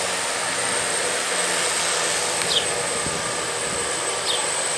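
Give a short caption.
Hughes OH-6A (MD369A) helicopter's Allison 250 turboshaft running at ground idle, with slowly turning rotors.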